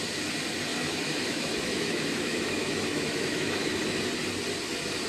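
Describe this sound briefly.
A PET plastic sheet extrusion line running: a steady mechanical hum and hiss with a few faint, steady whines in it.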